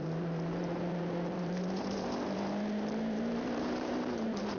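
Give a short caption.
A Honda Civic's D16Z6 1.6-litre SOHC VTEC four-cylinder heard from inside the cabin, held at high revs through an autocross run, its pitch rising and falling as the driver accelerates and lifts between cones.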